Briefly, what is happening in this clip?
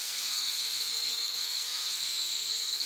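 Angle grinder grinding rust off the steel of an old axe head: a steady high whine with a hissing grinding noise that eases off briefly several times as the disc comes off the metal.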